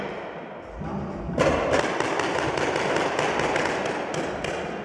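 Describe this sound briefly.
Paintball markers firing.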